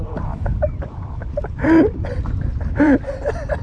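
A man's voice giving two short, loud exclamations about 2 and 3 seconds in, in the excitement of fighting a hooked fish, over a steady low rumble.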